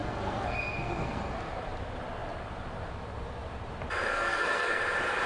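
Low background noise of a motorbike service workshop. About four seconds in, a machine starts up abruptly and keeps going with a steady whine and hiss.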